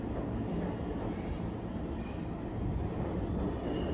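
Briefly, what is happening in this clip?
R160A-1 subway train running on the rails.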